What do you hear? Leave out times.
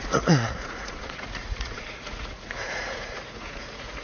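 Electric mountain bike ridden over a rough, stony track: dense clicks, crackles and rattles from the tyres and bike on loose rock.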